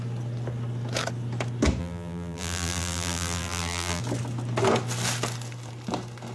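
Crinkling and rustling handling noises with scattered clicks and a dull thump about one and a half seconds in, over a steady low hum.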